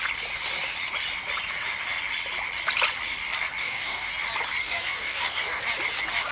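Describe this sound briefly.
Frog chorus at a pond: a steady high-pitched calling with many short, sharp croaks and clicks scattered over it.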